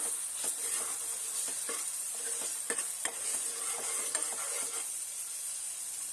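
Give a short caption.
Tomato paste frying with a sizzle in hot oil and onion-garlic masala in a metal kadhai, stirred with a metal spoon that scrapes and knocks against the pan.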